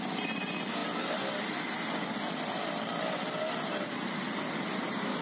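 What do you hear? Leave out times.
City street traffic: auto-rickshaws, a motorcycle and cars running past, a steady mix of small-engine and tyre noise.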